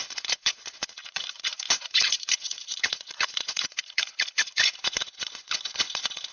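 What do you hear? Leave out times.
Factory foil-faced sound-deadening mat being torn and peeled off the sheet-metal spare-wheel well: dense, irregular crackling and crinkling of foil with sharp snaps and scrapes.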